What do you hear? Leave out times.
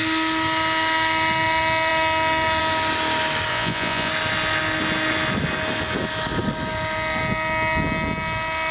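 Radio-controlled model airboat's motor and air propeller running: a steady, pitched buzz.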